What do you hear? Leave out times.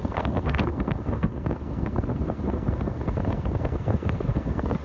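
Wind buffeting the phone's microphone as a small fishing boat runs across open water, with a steady low hum of the boat's motor underneath.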